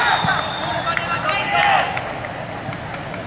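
Several men shouting at once on a football pitch, with a referee's whistle blowing one steady high note for about a second near the start. The whistle stops play for a penalty.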